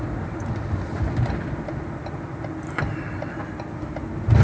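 Steady low rumble of road and engine noise inside a vehicle's cab while it drives at highway speed. There is a brief click about three seconds in, and a louder rush of noise near the end.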